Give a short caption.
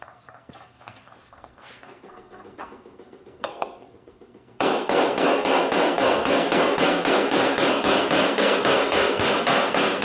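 A hammer is rapidly striking a hand-held steel punch against 16-gauge cold-rolled steel sheet resting on a sandbag. This is hand-shaping a fender blank.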